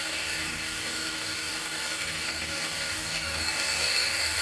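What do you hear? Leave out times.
Table saw (circular saw bench) running under power.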